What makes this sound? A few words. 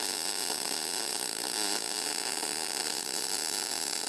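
welding arc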